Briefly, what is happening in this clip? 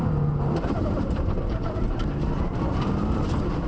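Inside a Subaru Impreza WRX STI rally car.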